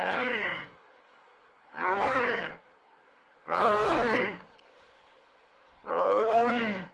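Tiger roaring: four loud calls about two seconds apart, each lasting about a second and falling in pitch.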